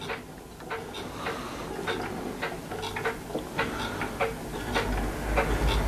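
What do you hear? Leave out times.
Old mains-powered solenoid beam engine running.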